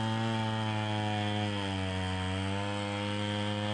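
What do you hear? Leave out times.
Two-stroke chainsaw running under load as it cuts through a log.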